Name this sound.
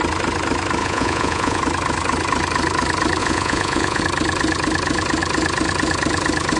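diesel engine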